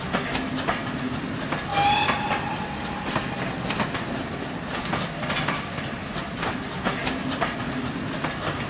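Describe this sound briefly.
Train carriages passing close by, wheels clicking regularly over rail joints over a steady rumble.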